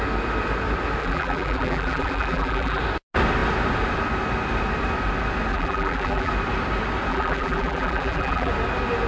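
Steady, loud din of tea-factory machinery: electric motors driving conveyor belts and a rotating drum, with a constant high whine over the rumble. The sound cuts out for an instant about three seconds in.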